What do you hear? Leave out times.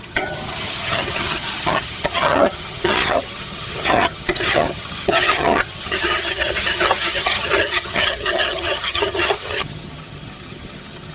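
Sliced onions and spices sizzling in hot ghee and oil in a large cooking pot.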